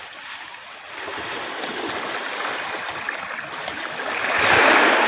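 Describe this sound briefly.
Sea waves washing onto the beach.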